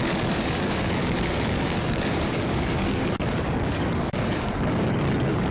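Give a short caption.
Steady, loud engine and wind noise with no speech.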